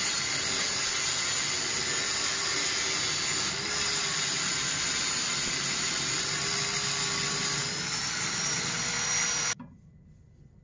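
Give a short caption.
Electric grinder grinding down the welded seam of a steel scooter muffler, the motor's pitch dipping and recovering as the disc bites.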